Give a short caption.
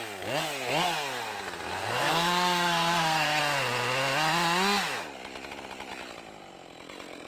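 Two-stroke chainsaw idling.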